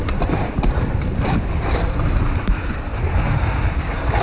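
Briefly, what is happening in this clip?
Mountain bike rolling fast down a dirt singletrack: wind buffeting the GoPro Hero5 Black's microphone over the sound of the tyres on dirt, with sharp knocks and rattles from the bike over bumps.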